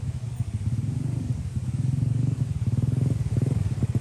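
Small motorcycle engine running close by with a rapid, even beat, growing louder about two and a half seconds in.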